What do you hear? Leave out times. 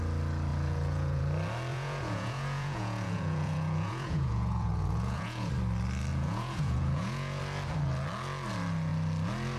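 Formula Offroad buggy engine revving hard on a steep dirt hill climb.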